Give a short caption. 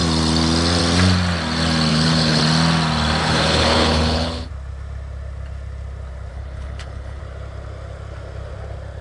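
Off-road 4x4 engine revving under load while climbing a snowy slope, its pitch rising and falling with the throttle.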